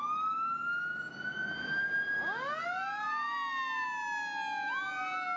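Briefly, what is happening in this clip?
Loud sirens of fire department emergency vehicles running hot, an ambulance and fire engines.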